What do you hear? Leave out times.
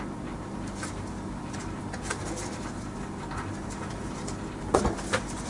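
Hand-stitching leather: needles pushed through the leather and thread drawn tight, heard as faint rustling and small clicks over a steady hum.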